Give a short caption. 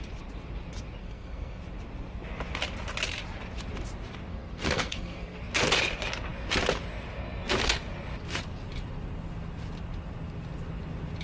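Stainless-steel folding clothes-drying rack clacking and clinking as it is opened out and laundry is hung on its metal rails. Irregular sharp metallic clicks and knocks.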